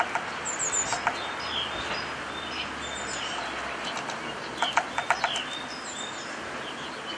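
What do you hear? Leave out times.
Small birds chirping faintly.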